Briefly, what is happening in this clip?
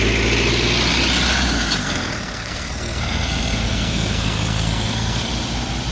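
Small pickup truck's engine running close by.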